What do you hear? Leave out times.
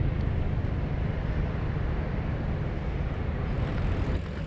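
Wind buffeting an action camera's microphone.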